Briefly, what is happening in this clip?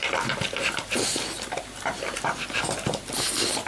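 A dog eating from a plastic slow-feeder bowl: many quick clicks and crunches of food and teeth against the bowl.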